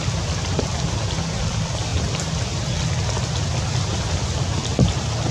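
Rain falling on tree foliage: a steady hiss with scattered single drops ticking, and one louder knock about five seconds in.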